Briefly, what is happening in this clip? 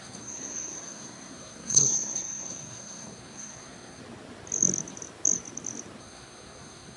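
Male broad-tailed hummingbird's wing trill.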